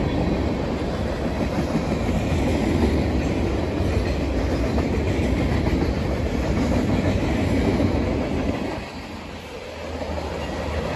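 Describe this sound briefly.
Freight train cars rolling past close by: the steady noise of steel wheels running on the rails.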